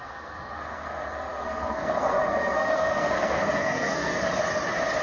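Express passenger train running through the station at speed, growing louder as it approaches and then a steady rush as the coaches pass close by, with a steady high whine over it.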